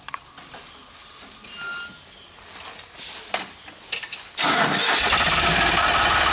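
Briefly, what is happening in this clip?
A few light knocks in near quiet.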